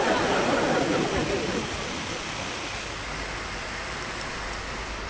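Fire hose jet spraying water, a steady rushing hiss that starts suddenly and is a little louder over the first couple of seconds.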